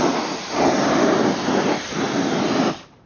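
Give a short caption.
Coin-operated self-service car wash pressure lance spraying a high-pressure jet of water onto a small SUV's wheel and underbody, a loud hiss that swells and dips as the jet moves.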